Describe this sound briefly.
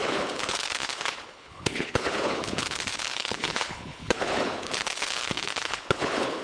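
Empire 36-shot firework barrage cake firing: sharp launch bangs in quick succession over a continuous crackling hiss, with a few short breaks between volleys.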